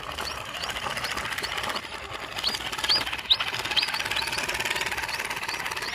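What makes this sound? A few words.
toy truck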